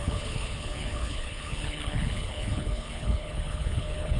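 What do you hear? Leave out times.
Small electric RC helicopter (Gaui EP200) in flight.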